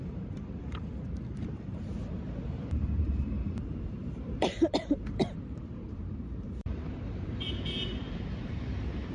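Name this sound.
traffic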